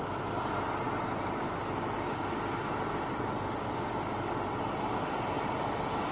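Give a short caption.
John Deere S680i combine harvester running steadily under load while harvesting barley, its engine and threshing machinery making a continuous, even mechanical sound.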